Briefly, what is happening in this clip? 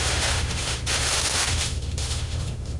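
Clear plastic poly bag crinkling as it is pulled open and a pair of joggers is drawn out.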